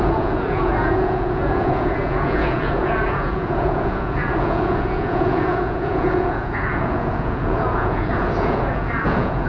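BTS Skytrain carriage running along the elevated track, heard from inside the car: a steady rumble of wheels and traction motors with no break or stop.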